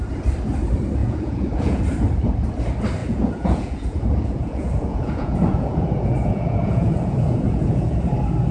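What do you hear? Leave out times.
Toronto subway train heard from inside the car, running on the rails and slowing as it arrives at a station.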